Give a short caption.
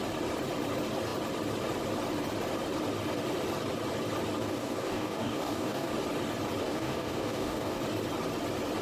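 A steady, unchanging mechanical hum with an even rushing noise.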